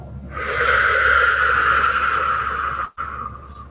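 A person blowing out a long, slow deep breath through the mouth: a steady rush of air that starts about half a second in, lasts about two and a half seconds and trails off near the end. It is the exhale of a calming deep-breathing exercise.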